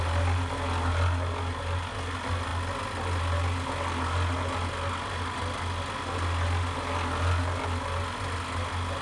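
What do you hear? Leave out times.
Mini drum mixer running, its drum turning a batch of mortar.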